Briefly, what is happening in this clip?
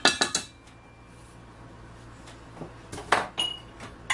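Metal kitchen utensils clinking.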